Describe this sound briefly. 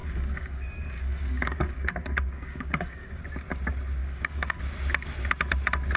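Airflow buffeting the microphone of a camera mounted on a hang glider in flight: a steady low rumble with constant crackling and flutter.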